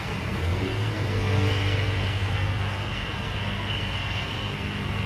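An engine running steadily, growing louder about a second in and then easing off slowly.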